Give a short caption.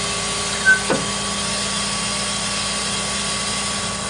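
Scania R730's V8 diesel engine idling: first a steady hum with a thin held whine, heard from the crane end.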